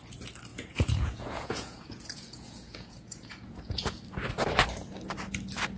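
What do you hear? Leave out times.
Close chewing and crunching of food, with scattered small clicks and crunches.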